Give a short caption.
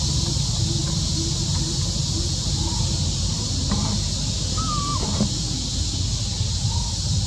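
Outdoor ambience.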